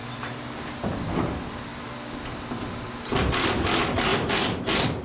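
Cordless drill driving a fastener into the wall in five short, loud pulses of the trigger, starting about three seconds in.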